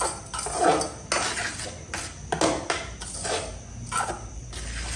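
A metal spoon stirring a thick mixture of cocoa powder and condensed milk in a metal saucepan, scraping and clinking against the pan's bottom and sides in irregular strokes about two a second.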